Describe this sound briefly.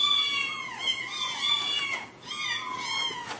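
Kittens meowing.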